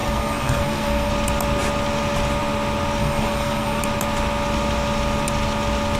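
Steady electrical hum and hiss of a computer recording setup, with a few sharp computer mouse clicks.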